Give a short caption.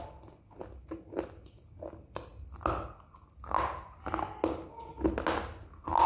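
A person biting and chewing a slate pencil: crisp, dry crunches with chewing between them.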